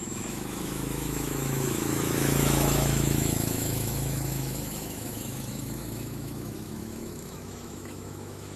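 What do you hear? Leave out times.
Motorcycle engines passing on a street.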